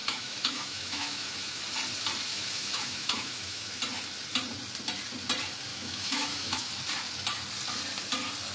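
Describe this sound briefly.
Chopped tomato, onion and green chilli sizzling in oil on a flat tawa griddle, with irregular sharp clicks of a knife blade tapping and scraping the griddle as the vegetables are stirred and chopped.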